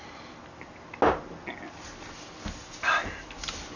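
A single sharp tap about a second in, over quiet room tone, with a faint short noise near the end.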